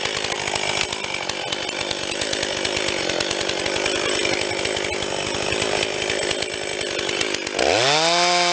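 A two-stroke chainsaw idling with a fast, pulsing run. About seven and a half seconds in it is throttled up, climbing quickly to a steady high whine at full revs.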